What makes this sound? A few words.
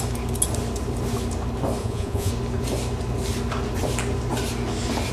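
room tone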